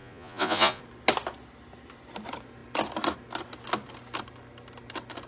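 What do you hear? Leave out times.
A plastic 8-track tape cartridge is pulled from and another pushed into the slot of an Akai CR-80D-SS quadraphonic 8-track deck, giving a run of sharp clicks and clunks of plastic on the mechanism.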